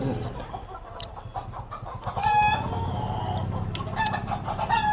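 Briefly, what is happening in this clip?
Chickens clucking, a steady run of short repeated calls with several louder, longer calls among them.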